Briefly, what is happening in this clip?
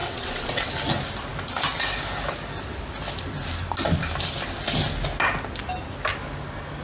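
Wire whisk stirring a thick millet-and-yogurt batter in a stainless steel bowl, with irregular clinks and scrapes of the wires against the steel. Water is added and splashes as it is whisked in.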